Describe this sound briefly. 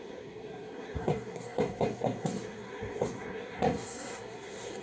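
A clothes iron set down and pushed over a cotton hat brim on a table.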